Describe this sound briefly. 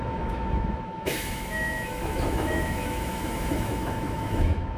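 Inside a Keikyu 1500-series train car stopped at a platform.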